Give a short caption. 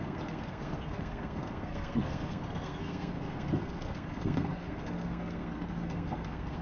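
Inside a 2001 diesel city bus: the engine pulls with knocks and rattles from the body.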